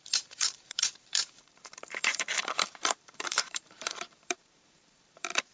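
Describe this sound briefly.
Hands handling a silicone resin mold and a small pick or toothpick.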